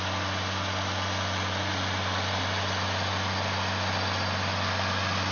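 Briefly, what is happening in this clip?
Large farm tractor's diesel engine running steadily under load as it pulls a plough through weedy ground: an even, low-pitched drone that holds one pitch.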